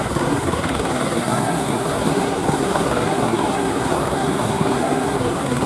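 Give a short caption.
Engine of a wooden fishing boat running steadily under way, a continuous even drone.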